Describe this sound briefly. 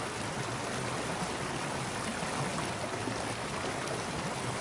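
Steady, unbroken rushing of flowing water.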